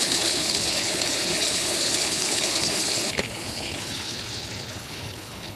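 Bacon sizzling and spitting on a griddle over a Coleman two-burner propane camp stove: a dense hiss with scattered sharp pops. A little under three and a half seconds in, it drops suddenly to a much quieter hiss that keeps fading.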